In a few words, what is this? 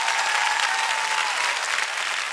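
applause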